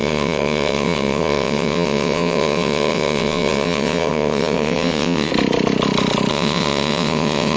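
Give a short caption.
Stihl 041AV 61cc long-stroke two-stroke chainsaw from the mid-1960s running at a steady, thumping idle, set on the low side.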